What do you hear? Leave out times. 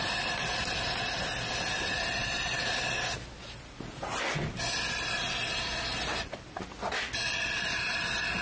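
Eastwood dual-voltage powder coating gun spraying air-carried powder at low pressure, a steady hiss.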